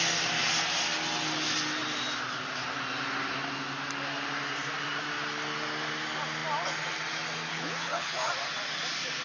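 Classic Mini race cars' four-cylinder A-series engines running as a pack of cars passes on the circuit: a steady, multi-note engine drone whose pitches shift slowly.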